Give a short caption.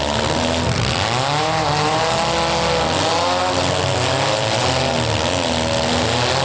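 Engines of several demolition-derby compact cars revving up and down over and over as they push and ram in the mud. The sound is loud and continuous.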